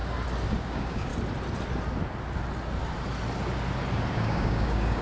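Road traffic passing close by, a steady tyre and engine noise, with wind rumbling on the microphone.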